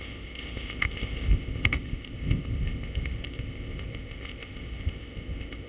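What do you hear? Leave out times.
Rumbling wind and motion noise on a moving camera's microphone along a bumpy trail, with scattered clicks and rattles throughout.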